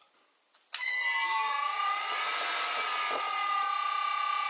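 Karger lathe's electric motor, run from an old Allen-Bradley VFD, starting about a second in and spinning up to a 60 Hz drive frequency. It gives a loud, high-pitched VFD whine in two tones that spread apart as it speeds up and then hold steady. This is the drive's harmonics noise.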